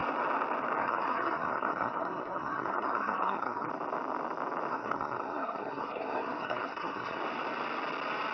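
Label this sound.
explosion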